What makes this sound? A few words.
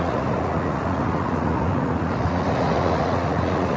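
ambient noise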